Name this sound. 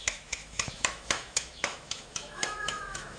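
whisk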